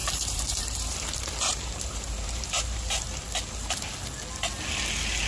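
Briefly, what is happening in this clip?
Light rain falling on a garden.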